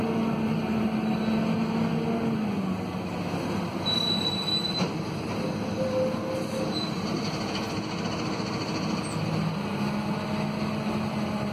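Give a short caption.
Scania DC9 five-cylinder diesel engine and ZF Ecomat automatic drivetrain of a Scania K230UB city bus, heard from inside the cabin while driving.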